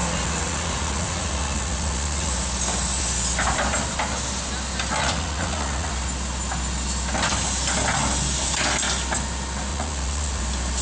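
Daewoo hydraulic excavator's diesel engine running steadily, with scattered clanks and scrapes from the bucket working soil and stones. A louder clatter comes near the end.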